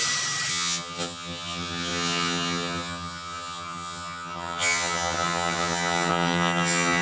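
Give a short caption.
Water jetting from a pistol-grip hose spray gun onto and through a car air-conditioning evaporator coil as it is rinsed clean: a steady hiss with a thin whistle.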